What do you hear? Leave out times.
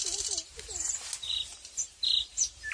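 Several songbirds singing and calling: short high chirps and whistles throughout.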